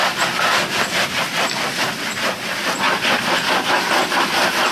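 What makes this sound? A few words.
dog scrubbing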